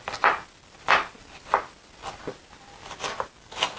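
Kitchen knife finely chopping a yellow bell pepper on a wooden cutting board: about ten uneven knife strokes, the knife knocking on the board with each cut.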